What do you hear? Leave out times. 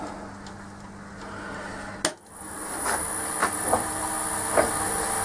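Clicks and knocks of handling at a woodturning lathe.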